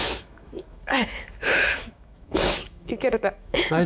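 A woman crying: four sharp sniffling, sobbing breaths, one of them with a short falling whimper, then a couple of tearful words near the end.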